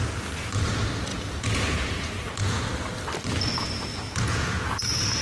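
Basketball being dribbled on the court, about one bounce a second, steady and even. Short high-pitched squeaks come in during the second half.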